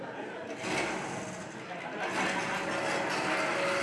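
Small portable petrol generator starting up and running, getting louder through the second half, with voices over it.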